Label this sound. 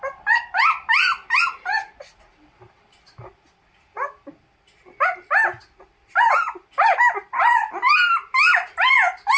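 puppy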